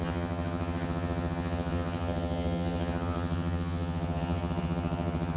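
BMW G 310 RR's single-cylinder engine running steadily while riding, with wind rush.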